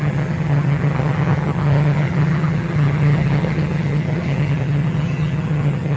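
Outdoor ambience dominated by a steady low hum, with no distinct events.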